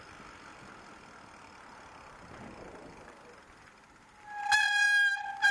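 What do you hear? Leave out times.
Riding noise from a bicycle: steady wind and tyre hiss.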